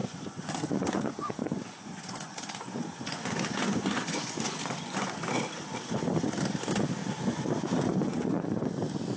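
Park trolley ride heard from aboard: a low running rumble with irregular rattles and knocks.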